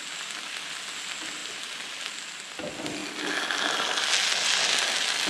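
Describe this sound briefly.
Vegetable and egg mash sizzling in a hot frying pan, with spatula clicks and scrapes.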